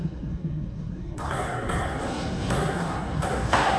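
Table tennis rally: a celluloid ball pinging off the bats and the table, a quick series of sharp hits starting about one and a half seconds in.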